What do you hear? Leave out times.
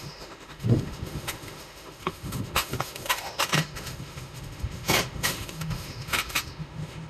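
Grimy Vertu Signature phone being handled and wiped with a cloth over a stainless steel tray: soft rubbing broken by scattered sharp clicks and knocks as the metal-framed phone is turned and set against the tray.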